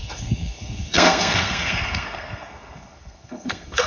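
A single shot from a Rossi RB22M bolt-action rifle in .22 WMR about a second in, its report trailing off over about a second and a half. Two smaller sharp clicks follow near the end.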